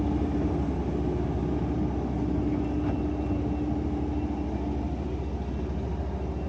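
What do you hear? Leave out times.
Kubota SVL95-2 compact track loader's four-cylinder turbo-diesel engine running steadily as the machine drives and turns.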